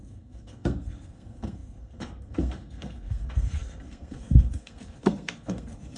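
Irregular soft knocks and low thumps of hands rolling and pressing balls of dough on a floured wooden board.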